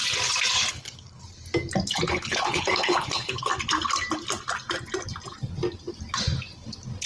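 Water poured from a glass into a pressure cooker onto pieces of raw beef, splashing against the metal pot, in separate pours: a short pour at the start, a longer one of a few seconds from about one and a half seconds in, and a brief one near the end.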